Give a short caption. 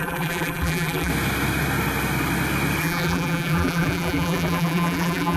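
Kubota M6040SU tractor's diesel engine running steadily under load while it drags a rotary tiller through wet paddy mud.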